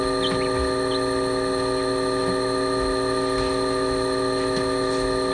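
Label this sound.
electrical hum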